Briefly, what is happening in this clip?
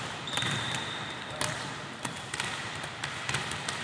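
Many volleyballs being set overhead and bouncing on a wooden gym floor: an irregular, overlapping patter of ball slaps and thuds, with short high sneaker squeaks now and then.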